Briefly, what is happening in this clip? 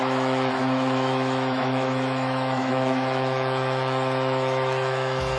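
Hockey arena goal horn blowing one long steady note over a cheering crowd.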